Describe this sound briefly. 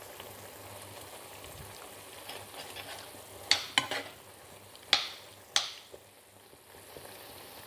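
A frying pan of squash and meat in broth sizzling steadily on the hob.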